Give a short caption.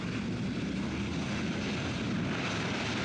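De Havilland Canada Dash 8-400 turboprop engines and propellers.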